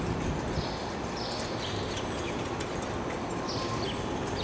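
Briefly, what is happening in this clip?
Harness-racing trotter pulling a sulky on a dirt track, heard faintly under steady outdoor noise.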